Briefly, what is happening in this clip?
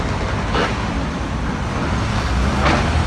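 Road traffic: cars driving past close by, a steady engine and tyre noise.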